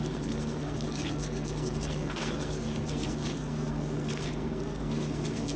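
Seasoning rub shaken from a shaker bottle onto raw tri-tip steaks and a wooden cutting board: faint, irregular light patter and clicks, with one slightly louder tap about two and a half seconds in, over a steady low hum.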